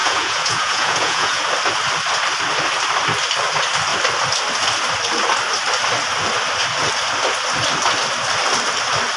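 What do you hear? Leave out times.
Steady, loud rain falling on wet, puddled ground, an even hiss that doesn't let up.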